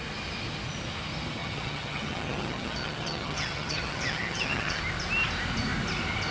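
Birdsong in open country: a bird repeating a short high note about three times a second from about two and a half seconds in, with a few other gliding calls. Underneath, a faint low rumble slowly grows louder: a distant diesel train approaching.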